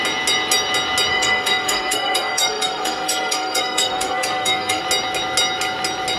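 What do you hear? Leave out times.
Dutch level-crossing warning bells ringing in a rapid, even run of strikes while the half-barriers rise after the train has cleared.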